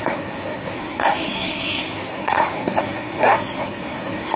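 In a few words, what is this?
pop-it toy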